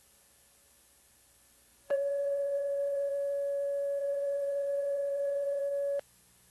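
Steady mid-pitched line-up tone that goes with a TV station's commercial-tape slate. It switches on abruptly about one and a half seconds in, holds at one level for about four seconds, and cuts off sharply, over faint tape hiss.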